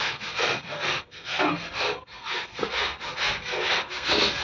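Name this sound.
scraping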